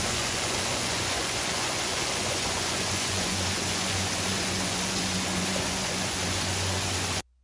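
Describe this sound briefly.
Small waterfall: a thin veil of water falling over a sandstone ledge and splashing onto the rock below, a steady rush.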